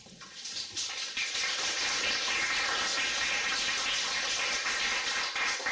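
Audience applauding, the clapping building up about half a second in and holding steady, then cut off abruptly.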